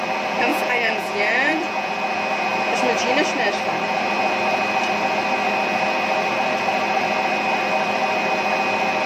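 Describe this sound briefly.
Electric mixer running steadily with an even whine, whipping vanilla mousse powder with cold milk into a stiff mousse.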